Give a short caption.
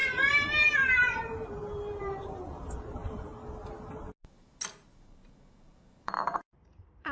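A cat yowling in a standoff with another cat.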